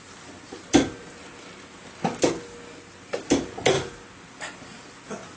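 Metal weight plates clinking and knocking during a set of chest presses: about ten sharp metallic knocks at uneven spacing, the loudest about half a second in, some leaving a short ring.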